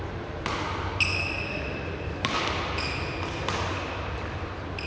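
Badminton rally: three sharp racket strikes on the shuttlecock about a second and a half apart, with short high squeaks of court shoes on the hall floor between them.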